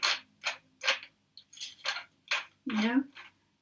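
Hand-twisted pepper mill grinding mixed three-colour peppercorns: about six short rasping turns, one every half second or so.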